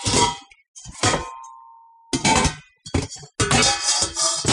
Sound effects > Objects / House appliances
pots-stacking
Metal pots clanging as they are placed inside one another. Recorded with Zoom H6 and SGH-6 Shotgun mic capsule.
pot, clink, sliding, metal, kitchen